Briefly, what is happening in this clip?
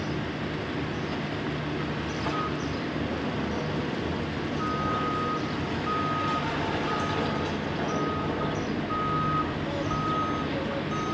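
Heavy machinery running steadily.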